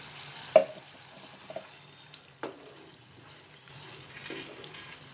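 Wet onion-yogurt masala sizzling and bubbling in a hot nonstick frying pan, a splash of water just stirred in, with a wooden spatula knocking against the pan, sharply about a second in and again a couple of seconds later.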